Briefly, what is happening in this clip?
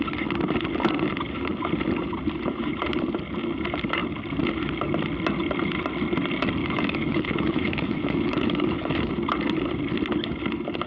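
Mountain bike ridden over a dirt singletrack: a steady rush of tyre and wind noise, with frequent sharp clatters and knocks as the bike rattles over rough ground.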